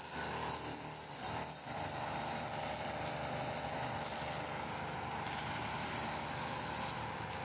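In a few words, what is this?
string trimmer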